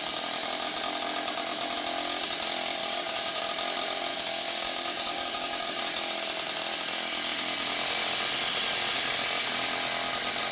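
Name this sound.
motorcycle engine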